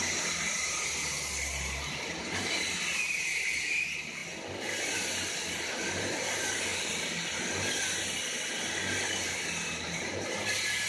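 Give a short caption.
Walk-behind concrete saw running and cutting into the street pavement, a steady high whine over its engine.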